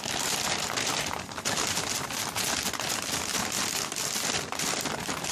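Brown paper bag crackling and rustling as it is gripped shut at the top and shaken with crumpled paper slips inside; the dense crackle stops near the end.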